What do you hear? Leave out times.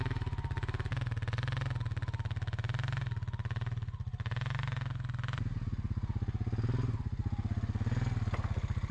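ATV (four-wheeler) engine running steadily as it is ridden along at low speed.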